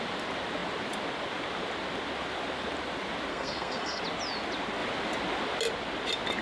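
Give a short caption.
Steady rushing of a small river flowing.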